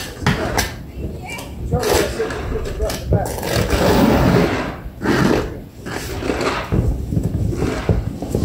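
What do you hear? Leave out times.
Snow being pushed and scraped off a car's windshield by a gloved hand and a small plastic ice scraper.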